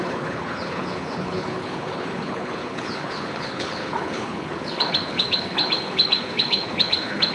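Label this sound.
bird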